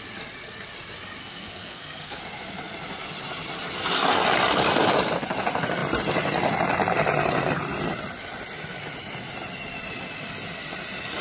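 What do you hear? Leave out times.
A motor running with a rattle. It is a steady hiss for most of the time.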